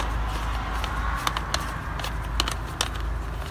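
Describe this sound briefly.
Hand screwdriver turning the lid screws into a plastic controller box for an automatic chicken coop door: faint, irregular small clicks and scrapes over a steady low hum.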